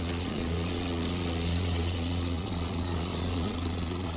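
Pulling vehicle's engine running loud with a deep note that wavers a little in pitch.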